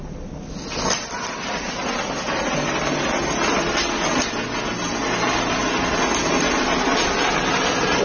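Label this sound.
sparkler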